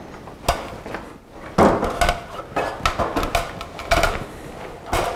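Aluminum stepladder being moved and climbed: a string of irregular metallic clanks and knocks, the loudest right at the start and about one and a half seconds in.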